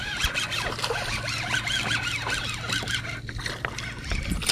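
Fishing reel being cranked to bring in a hooked largemouth bass, a run of fine ticking and small whirring tones. A couple of low thumps come near the end.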